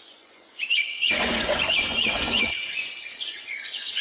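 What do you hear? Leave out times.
Birds chirping in quick repeated phrases over a steady outdoor hiss.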